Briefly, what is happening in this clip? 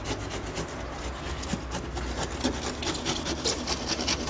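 Handsaw cutting back and forth down the joint between an old oak post and a new green oak rail, a steady rasping of teeth through wood. It is easing the joint: sawing the gap even so the new timber can be tapped up tight.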